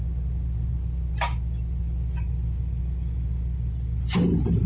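Old tracked excavator's diesel engine idling with a steady low rumble. A short knock comes about one and a half seconds in, and a louder clatter near the end.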